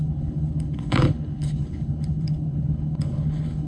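Scissors snipping paper: one sharp click about a second in and several lighter clicks.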